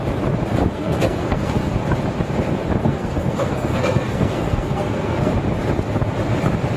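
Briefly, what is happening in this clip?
Train running over a steel truss railway bridge, heard from its open doorway: a steady rumble of wheels on the rails with a rapid, irregular clatter.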